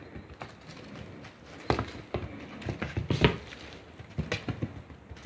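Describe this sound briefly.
Irregular light pats and thumps of a Bengal kitten's paws scampering and pouncing on a hardwood floor while it plays with a feather wand toy.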